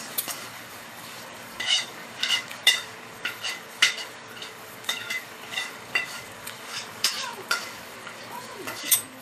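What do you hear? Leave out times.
Cutlery clinking and scraping against a plate while spaghetti is twirled up and eaten: many light, irregular clicks with a few sharper clinks.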